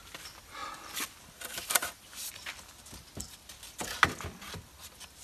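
A few scattered light knocks and clicks, the sharpest cluster about four seconds in, from wooden stair stringers and a tape measure being handled while the stringers are measured against the house.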